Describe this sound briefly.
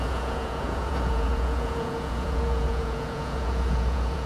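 A small workboat's engine running on board while it pushes through harbour ice, with a low throbbing and a steady whine.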